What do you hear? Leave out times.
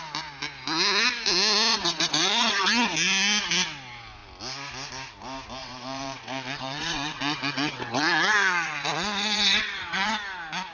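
HPI Baja 5B 1/5-scale RC buggy's KM two-stroke petrol engine, revved up and down over and over as the buggy is driven hard.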